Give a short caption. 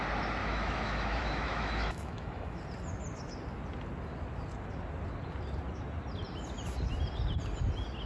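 Outdoor ambience in two parts.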